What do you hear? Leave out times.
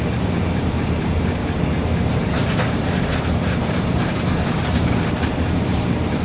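Punchtec Ord-Bot 3D printer running a print: its stepper motors whir steadily as the bed and hotend carriage move, along with the hum of its cooling fans.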